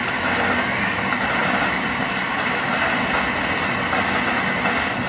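Water and gas hissing and spraying steadily out of an opened gas pipe fitting, with a steady low hum underneath. Gas pressure is forcing out water that had collected in the line and cut off the gas supply.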